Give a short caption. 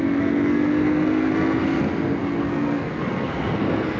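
Hero Xtreme 200R's single-cylinder 200 cc carburetted engine pulling hard.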